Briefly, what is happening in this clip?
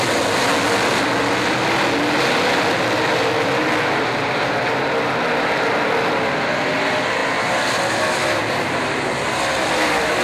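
A field of dirt late model race cars running at racing speed, their V8 engines blending into one continuous loud drone, with engine pitches rising and falling as the cars go past.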